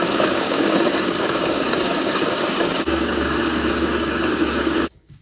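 High-speed countertop blender running at full power, grinding dried turkey tail mushroom pieces into a fine powder. Its sound shifts abruptly about two and a half seconds in, and it cuts off suddenly near the end.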